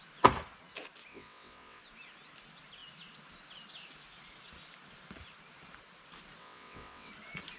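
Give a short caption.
Small birds chirping and singing over a faint steady outdoor hiss.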